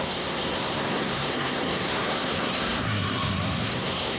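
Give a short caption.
Steady machine-like background hum with a faint hiss.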